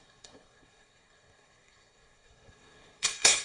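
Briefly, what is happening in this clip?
A metal spoon clicking and scraping against a ceramic-coated frying pan as a tablespoon of butter is knocked into stew simmering on low heat, with faint sizzling underneath.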